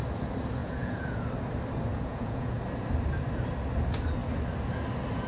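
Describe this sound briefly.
JR East E531-series electric train heard from inside the passenger car as it leaves a station. A two-note door chime sounds several times.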